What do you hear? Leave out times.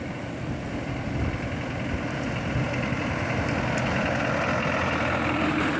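Four-wheel-drive vehicle engine and tyre noise as it drives along a dirt track, slowly getting louder.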